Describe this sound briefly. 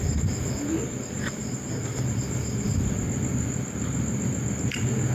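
Crickets trilling steadily, a continuous high, finely pulsing chirr, over a low background rumble.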